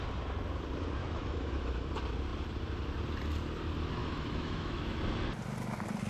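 Hero Xpulse 200 single-cylinder motorcycle riding along, its engine running under a steady rushing noise. The sound changes abruptly about five and a half seconds in.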